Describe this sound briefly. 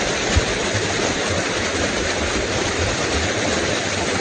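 Small creek running steadily: an even, unbroken rush of flowing water.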